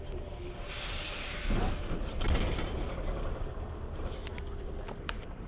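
Heuliez GX 327 city bus's rear-mounted diesel engine running at a stop, with a burst of compressed-air hiss about a second in that lasts about a second. A few light clicks come near the end.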